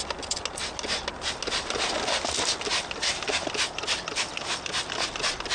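Trigger spray bottle squirting leak detection fluid onto the refrigerant line-set flare fittings of a mini-split outdoor unit in a rapid series of short sprays, the leak check after the refrigerant has been released into the lines.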